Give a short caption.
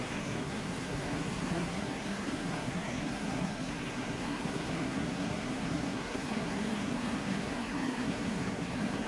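Ford Ranger's 3.0L four-cylinder turbodiesel running on a chassis dynamometer: a steady engine hum under loud, even rushing noise.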